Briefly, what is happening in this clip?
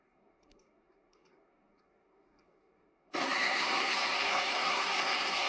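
A few knocks as the steel jar and its dome lid of a mixer grinder are fitted.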